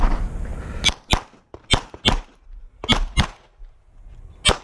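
9mm Glock 17 MOS pistol firing about eight shots in quick pairs, each pair about a third of a second apart, starting about a second in.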